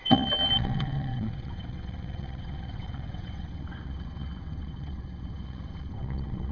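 Bass boat's motor running as the boat moves off to a new fishing spot. It comes in abruptly a moment after the start, louder for about the first second, then runs steadily.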